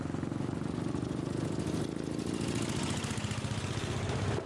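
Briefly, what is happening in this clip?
A dense stream of touring motorcycles riding past close by, many engines running together, with horns tooting.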